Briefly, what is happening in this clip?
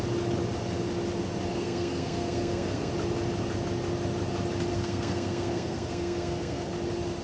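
Truck engine running steadily at low speed, a low hum with a steady higher tone over it that fades slowly as the bucket truck pulls up.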